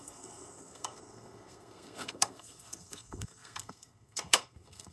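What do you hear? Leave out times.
Scattered clicks, clinks and scrapes of a disconnect tool and gloved hands working a coolant hose quick-connect free from the Jaguar S-Type heater valve.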